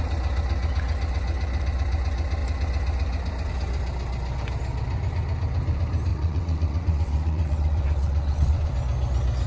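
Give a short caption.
A VW Kombi's recently rebuilt engine idling with a steady low pulsing rumble.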